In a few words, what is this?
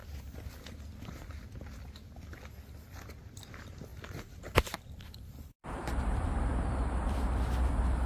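creek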